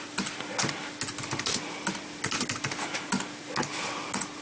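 Typing on a computer keyboard: a string of irregular key clicks, quickest in a run about halfway through, as a search phrase is typed in.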